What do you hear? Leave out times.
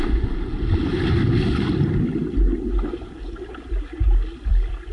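Muffled underwater rushing and bubbling of water heard through a submerged camera.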